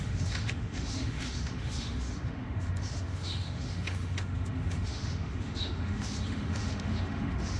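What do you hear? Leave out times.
Small birds chirping now and then over a steady low hum, with light clicks and taps of a screwdriver working on the plastic housing and circuit board of a truck instrument cluster.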